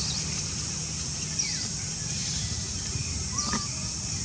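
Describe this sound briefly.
Outdoor ambience: a steady high hiss over a low hum, with a few short, faint chirping calls that slide in pitch.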